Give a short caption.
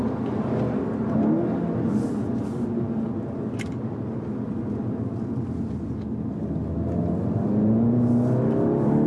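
Volkswagen Golf GTI Mk7's 2.0-litre turbocharged four-cylinder engine, heard from inside the cabin under hard driving.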